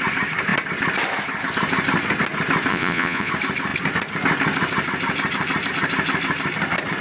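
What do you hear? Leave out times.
Self-contained pneumatic power hammer running, its ram striking a steel bar on the die in a rapid, steady train of blows.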